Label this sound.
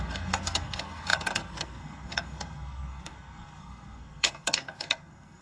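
nut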